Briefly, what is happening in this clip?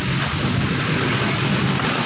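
Small hand blade scraping and cutting at a plastic car tail light lens and housing, a rough rubbing of tool on plastic in irregular strokes.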